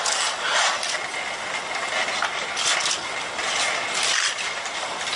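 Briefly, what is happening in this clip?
HRP-4 humanoid robot's joint motors whirring over a steady hiss as it walks and settles into a standing pose, with scattered clicks and taps.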